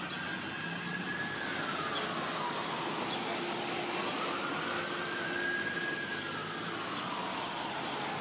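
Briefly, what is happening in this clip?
Emergency vehicle siren sounding a slow wail, over street traffic. Its pitch rises, holds briefly at the top.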